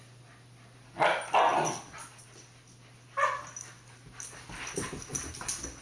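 Husky-type puppies barking in rough play: two sharp barks about a second in and another near the middle, then a scatter of scuffles and thumps as they dash about.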